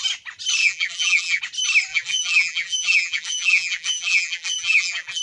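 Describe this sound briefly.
Grey francolin (grey partridge) calling.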